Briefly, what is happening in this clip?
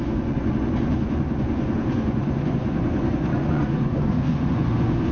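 Leyland Lynx Mk2 bus with its Cummins L10 diesel engine under way, heard inside the passenger saloon: a steady engine drone with body rattle.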